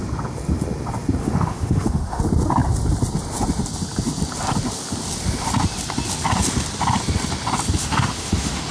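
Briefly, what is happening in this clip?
Hoofbeats of a Trakehner gelding cantering on grass under a rider, a rhythmic drumming of hooves on turf.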